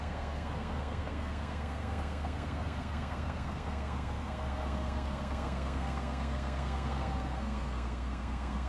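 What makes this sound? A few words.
bulldozer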